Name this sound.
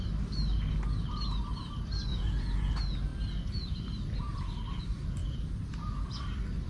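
birds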